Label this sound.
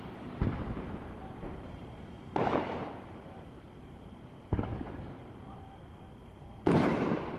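fireworks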